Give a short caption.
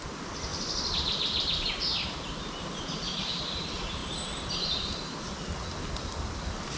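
Woodland ambience: songbirds singing.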